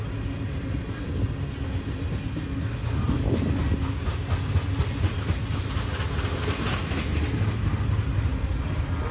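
Freight train of loaded tank cars rolling past, steel wheels rumbling and clicking over the rail joints, getting louder about three seconds in. Near the end the train's rear Canadian Pacific diesel locomotive comes by.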